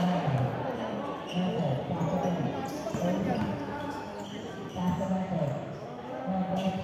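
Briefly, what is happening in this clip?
A basketball dribbled and bouncing on a concrete court, over players and onlookers calling out, with a low hum that comes and goes.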